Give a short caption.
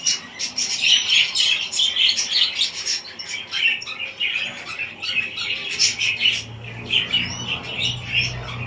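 Caged canaries chirping and twittering together, a dense high-pitched chatter of many birds that keeps up without a break.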